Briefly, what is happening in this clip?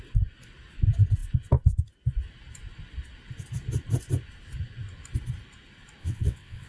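Mechanical pencil sketching on paper, heard mainly as irregular soft low thumps from the strokes on the drawing surface, with faint scratchy ticks.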